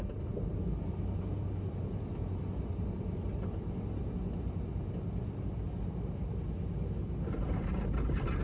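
Semi-truck running down the road: a steady low engine and road rumble, swelling louder near the end.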